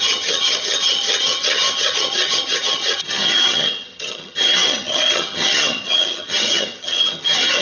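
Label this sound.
hand rubbing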